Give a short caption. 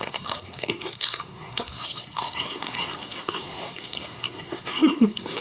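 Close-miked chewing and biting of fried chicken fingers and crinkle-cut fries, many short crunches one after another.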